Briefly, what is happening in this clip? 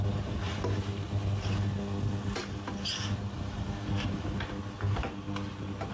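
A spatula stirring and tossing seafood in a stainless steel frying pan while the food sizzles.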